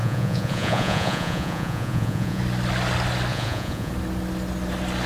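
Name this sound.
boat engine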